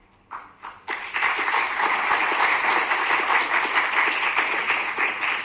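Audience applauding: a few scattered claps, then applause swells in about a second in, holds steady and dies away near the end.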